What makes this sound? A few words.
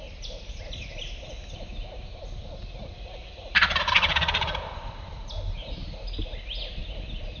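turkey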